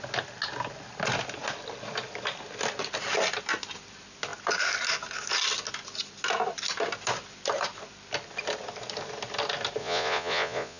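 Sizzix Big Shot die-cutting machine being hand-cranked, its plastic cutting plates and a die running through the rollers, with irregular clicks, knocks and scrapes of plastic as the plates are handled.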